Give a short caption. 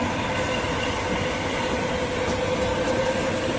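Regional coach set being shunted out of the station by a class 362 diesel shunting locomotive: wheels clicking over rail joints and points, with a steady whine over the rumble.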